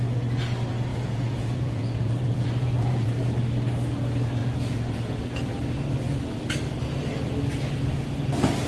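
Steady low hum of a supermarket's refrigeration and ventilation beside the frozen-food cases, with a few faint clicks and knocks.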